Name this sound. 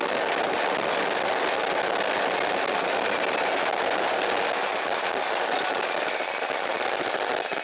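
fireworks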